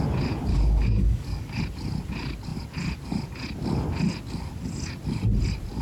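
Domestic cat purring softly and steadily, with two low bumps about a second in and near the end.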